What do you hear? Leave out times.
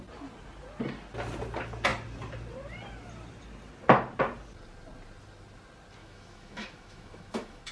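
Cat bowls being set down on a table with sharp clinks and dry cat food rattling into them as cats are fed.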